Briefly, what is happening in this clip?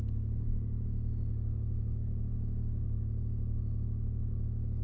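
Mitsubishi 3000GT VR4's twin-turbo 6G72 V6 idling steadily at about 2,000 rpm, heard from inside the cabin.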